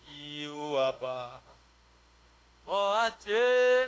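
A voice chanting long, held notes that slide in pitch, in two phrases, the second near the end the loudest, over a steady electrical hum from the amplification.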